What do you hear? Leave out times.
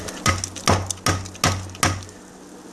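Plastic food processor bowl knocked against the rim of a stainless steel stock pot to shake out the last of the chopped peppers.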